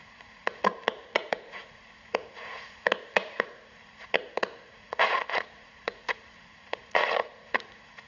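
Shortwave static from a Panasonic RF-562D portable radio: sharp, irregular crackles over a steady hiss and a faint hum, with two brief noisy swells around the middle.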